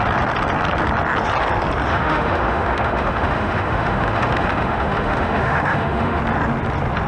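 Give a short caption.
An Oxelo Town 9 EF V2 kick scooter's wheels rolling steadily over asphalt, an even rumble and hiss.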